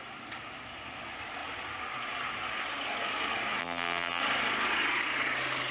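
A motor vehicle passing on the street, its engine and road noise swelling to loudest about three and a half to four and a half seconds in and then easing off.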